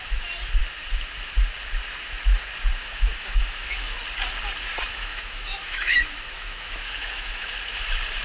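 Water running and splashing down the enclosed plastic tube of a water slide, a steady hiss. For the first few seconds it is covered by low thumps, about two a second, from the wearer's footsteps jolting the body-worn camera.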